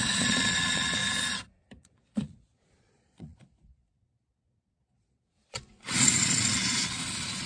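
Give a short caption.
Ryobi cordless drill/driver running at a car speaker's mounting screws. It runs in long stretches.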